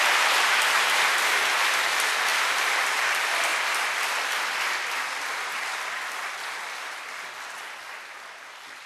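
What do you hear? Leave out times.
Audience applauding.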